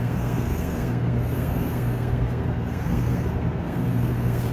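Engine oil from a 6.2-liter diesel's oil pan pouring in a thin stream into a drain pan: a steady splashing hiss, with a low hum underneath and a single click right at the start.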